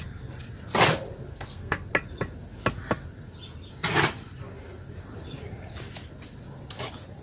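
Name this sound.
trowel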